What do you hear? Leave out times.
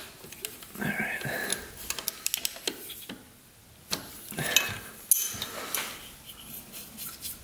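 Hand tools clicking and clinking on metal engine parts.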